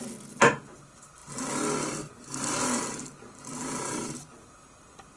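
Hiwin linear-guide carriages rolling along their rails as the router's z-axis plate is pushed back and forth by hand: three rumbling strokes of the ball-bearing carriages, after a sharp click about half a second in.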